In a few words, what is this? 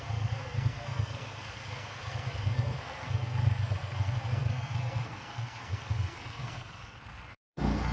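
vehicle engine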